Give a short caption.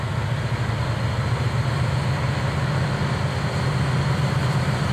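Diesel locomotives at the head of a freight train running under power as they approach.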